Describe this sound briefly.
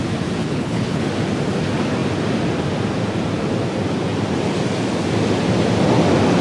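Ocean surf breaking and washing.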